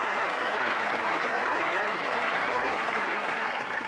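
Applause from a crowd, dense and steady, fading out near the end.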